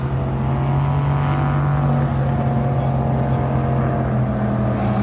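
Racing powerboat's engine running at speed across the river, a steady drone whose pitch drifts slightly.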